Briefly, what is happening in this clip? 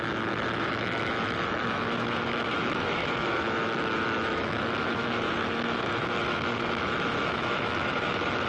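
An aircraft engine droning steadily in flight.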